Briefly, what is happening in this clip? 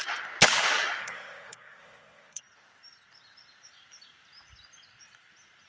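Single-action revolver firing six shots.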